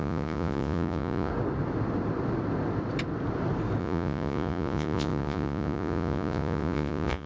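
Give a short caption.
Steady rushing cabin noise of an airliner in flight, engine and airflow noise heard from inside the cabin, with a few small clicks.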